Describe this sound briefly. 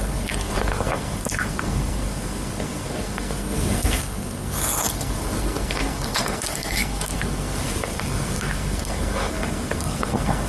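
Close-miked biting and chewing of frozen cherries.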